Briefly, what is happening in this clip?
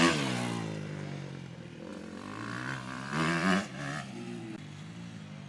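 Motocross dirt bike engine being ridden hard around a track, revving up and dropping off the throttle over and over.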